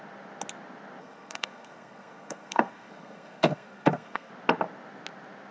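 Computer mouse and keyboard clicks: about ten short, single clicks, faint and scattered at first, then louder and closer together in the second half.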